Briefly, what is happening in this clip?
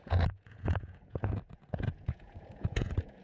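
Underwater sound through a dropped GoPro's waterproof housing.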